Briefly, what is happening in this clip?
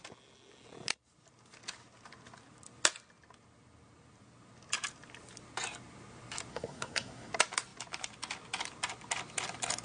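Small precision screwdriver working tiny screws out of a camera's main board and plastic chassis: a long run of irregular light clicks and ticks, with handling of the plastic casing.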